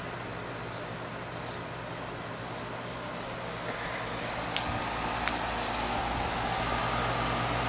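A machine running with a steady low hum under a wash of noise, growing a little louder in the second half, with a couple of faint clicks about four and a half seconds in.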